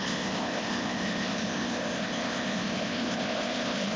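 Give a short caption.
New Holland T6070 tractor's six-cylinder diesel engine running steadily while pulling a New Holland BB 890 Plus big square baler.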